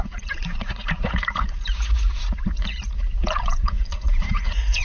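Pool water splashing and sloshing against a camera at the waterline, with baby otters squeaking in short high calls, most of them near the end.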